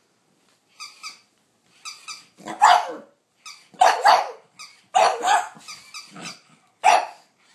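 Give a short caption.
Pug barking at a stuffed toy in a play bow.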